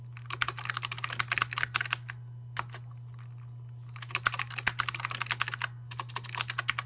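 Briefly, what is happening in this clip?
Typing on a computer keyboard.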